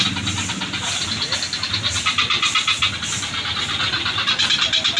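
Swamp frogs calling in three bouts of rapid pulsed notes, about a dozen pulses a second, each bout lasting about a second and coming every two and a half seconds or so.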